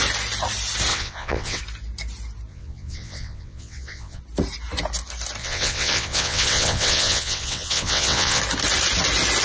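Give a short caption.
White tissue paper being folded, crumpled and crinkled by hand in a steady, uneven rustling.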